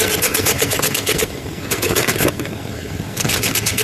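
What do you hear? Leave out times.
Bottle gourd being grated on a flat hand grater.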